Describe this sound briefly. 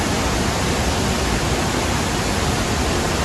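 Steady rushing of a waterfall, an even hiss with no distinct events.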